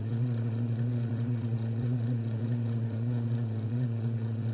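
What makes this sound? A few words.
electric motor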